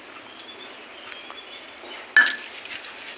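A single sharp metallic clink of a small steel container knocking against a steel mixing bowl, about two seconds in, with a brief ring after it; faint handling noise otherwise.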